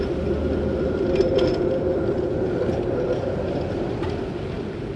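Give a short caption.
Tatra T4SU tram running past on its rails: a steady rumble and hum from the wheels and running gear.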